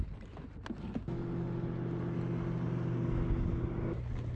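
A few knocks of fishing gear being handled, then a boat motor starts humming about a second in and runs steadily at an even pitch.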